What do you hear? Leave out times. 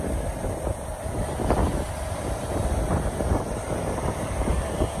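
Steady motorcycle riding noise: engine and road rumble with wind buffeting the microphone, gusting unevenly.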